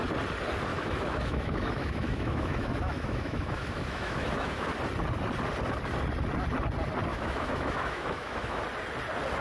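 Wind buffeting the microphone: a steady rushing noise with a fluttering low rumble.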